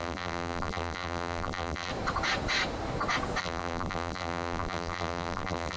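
Red-legged partridge calling: a quick run of short, harsh notes, about three a second, in uneven clusters.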